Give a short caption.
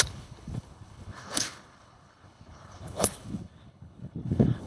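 Golf clubs striking balls, one shot after another.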